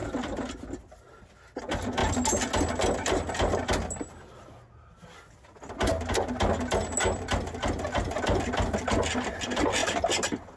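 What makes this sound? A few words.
power tool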